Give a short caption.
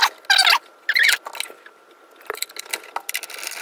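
Hard plastic clicking and rattling as the battery cover of a Hasbro Black Series Boba Fett helmet's rangefinder is removed and batteries are fitted.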